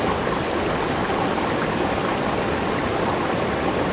SBG, Les Llobateres - Monte
Ambiente en el monte, en lo alto de la riera de Les Llobateres.